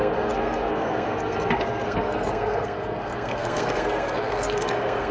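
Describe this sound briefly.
Anchovy stock poured from a jug into a pot full of raw ingredients, a steady splashing trickle of liquid.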